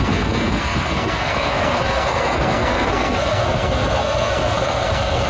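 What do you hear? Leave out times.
Diesel engine of a JR Hokkaido DE15 diesel-hydraulic locomotive idling steadily.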